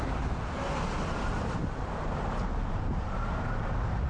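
Road traffic noise, a steady low rumble.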